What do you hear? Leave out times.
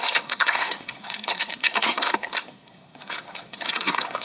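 Baby guinea pigs scurrying on a cardboard floor: irregular bursts of pattering and scratching from small feet and claws, with quieter gaps between.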